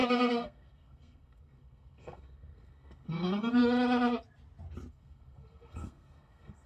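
Boer goat doe in labor bleating twice, two long calls that rise at the start and then hold steady, the second about three seconds in: cries of pain during contractions.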